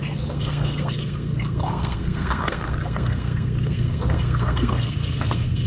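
Water splashing and trickling in short, irregular bursts over a steady low hum.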